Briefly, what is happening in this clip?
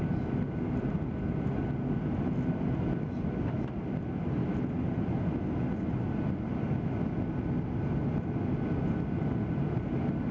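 Airliner cabin noise heard from inside the plane in flight: the steady drone of the engines and rushing air, with a faint steady high whine.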